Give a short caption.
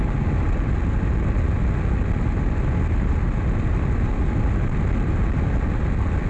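High-wing single-engine light airplane's piston engine and propeller running steadily at cruise, with heavy wind rush, heard from a camera mounted on the outside of the airframe. The sound stays even throughout, with a faint steady hum above the low drone.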